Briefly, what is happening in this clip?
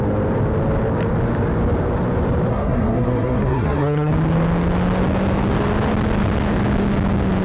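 Motorcycle engine idling.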